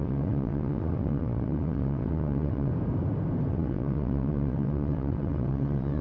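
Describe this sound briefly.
Steady cabin noise inside a Boeing 737-800 in flight: the hum of its CFM56-7B turbofans and the rush of air over the fuselage, even and unchanging.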